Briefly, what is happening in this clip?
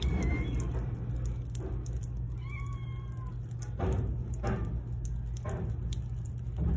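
Thin stream of water trickling from a garden hose onto a wet concrete floor while a cat laps at it, with small wet clicks.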